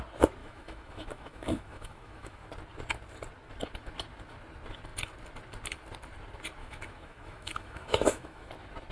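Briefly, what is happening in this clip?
Close-miked eating sounds: wet chewing and mouth clicks from someone eating soupy curry instant noodles with beef meatballs and chewy beef skin, with frequent sharp clicks and a few louder knocks, such as a wooden spoon against the bowl.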